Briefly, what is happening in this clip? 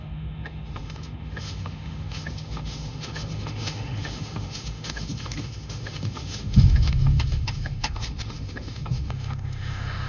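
Vehicle cabin noise.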